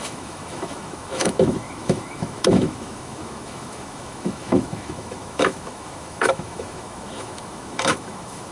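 Sharp clicks and knocks at irregular intervals, about eight of them, the loudest about two and a half seconds in: a knife trimming the loose twine ends on the lashings of a stick-frame backpack, with the wooden sticks of the frame being handled.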